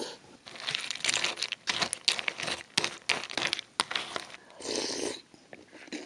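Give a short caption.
Close-miked eating of instant cup noodles: a series of short slurps and chewing.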